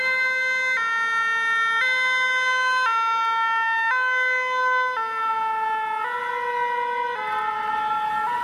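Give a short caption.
French two-tone fire-brigade sirens.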